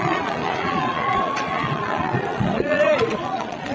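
Several men shouting and yelling over one another in a commotion, with one long drawn-out shout starting about half a second in and another sharp cry near the three-second mark.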